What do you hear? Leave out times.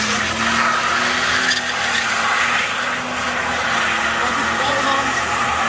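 Nissan Skyline R31 doing a standstill burnout: the engine is held at steady high revs while the rear tyres spin and squeal on the road.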